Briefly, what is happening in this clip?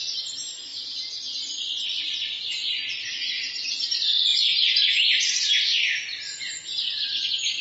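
Many small birds chirping and twittering at once in a dense chorus of quick, high calls.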